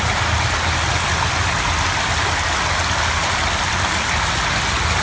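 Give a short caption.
Small creek running steadily, an even rushing hiss of water, over a steady low rumble.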